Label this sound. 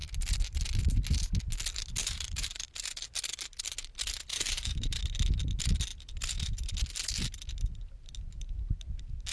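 wind noise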